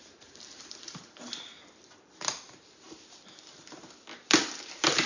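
Pillow packaging being handled: faint rustles and a single click, then a loud burst of plastic crinkling and rustling near the end as the second pillow is pulled out.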